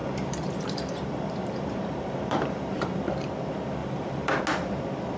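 A small glass jar of vinaigrette being handled and opened: a few light clicks and taps of glass and lid, the last two in quick succession, over a steady low hum.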